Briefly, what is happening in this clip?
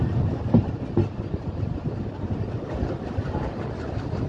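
Diesel-hauled passenger train running along the line, heard from an open coach window: steady wheel and track noise with scattered clicks over the rail joints.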